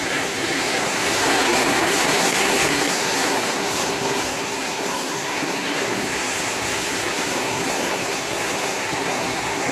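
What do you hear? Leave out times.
Sea surf breaking and washing over rocks.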